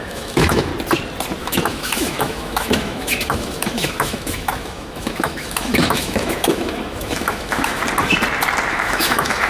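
Table tennis ball struck back and forth in a long rally: sharp clicks of the ball off the bats and bounces on the table, about one every half second to second, from about half a second in.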